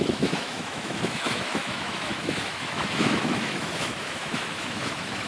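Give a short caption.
Bow wave of a wooden gaff-rigged cutter under sail at about five knots, water rushing and splashing along the hull in uneven surges. Wind buffets the microphone.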